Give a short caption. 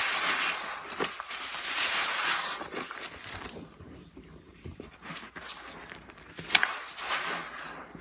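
A soapy, paste-loaded sponge squeezed and kneaded by rubber-gloved hands in a basin of suds: irregular wet squelching and fizzing foam.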